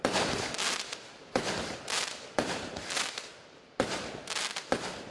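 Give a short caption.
Klasek Turtle Burger 25-shot fireworks cake firing: a long run of shots and bursts.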